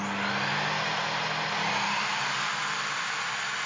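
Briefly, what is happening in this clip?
Bycon DMP-162 handheld diamond core drill motor, a carbon-brush motor, running a diamond core bit free with no load.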